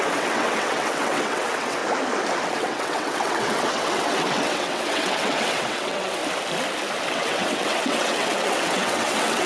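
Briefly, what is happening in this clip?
Treated sewage effluent pouring out of a sewage-works outfall and churning into the tidal Thames: a steady rush of turbulent water.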